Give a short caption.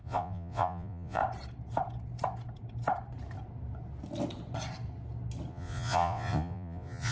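A kitchen knife chops lotus root on an end-grain wooden cutting board.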